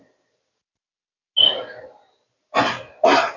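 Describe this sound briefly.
A person coughing.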